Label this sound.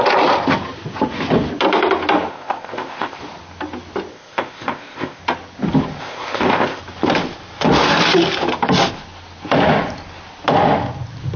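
hand saw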